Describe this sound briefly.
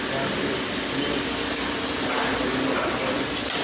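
Restaurant kitchen dish-area noise: a steady hiss over a low machine hum.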